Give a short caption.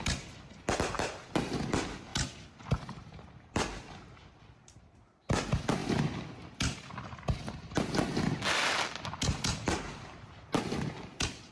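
Aerial fireworks bursting in a dense finale barrage: rapid sharp booms one after another, with crackle between them. There are brief lulls a few times.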